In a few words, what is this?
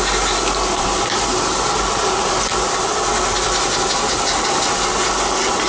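stencil brush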